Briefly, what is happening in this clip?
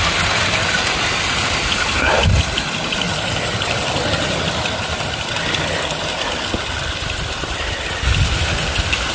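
OO gauge Bachmann GWR Manor model trains running on garden track: a steady whirr of the locomotives' motors and wheels rolling on the rails.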